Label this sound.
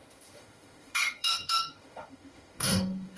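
kitchen bowls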